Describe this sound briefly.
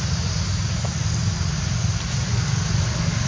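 Steady low rumble with an even hiss of outdoor background noise, with a few faint short high chirps.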